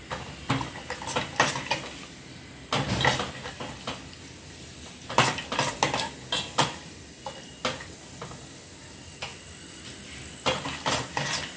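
Steel ladle scraping and clinking against a metal pan while stirring cashews and almonds frying in ghee. The clinks and scrapes come irregularly, with a louder cluster about two and a half seconds in and another about five seconds in.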